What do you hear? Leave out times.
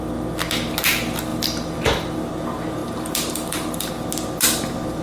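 Shell of a boiled crawfish being cracked and peeled apart by hand: a string of short, sharp cracks and snaps.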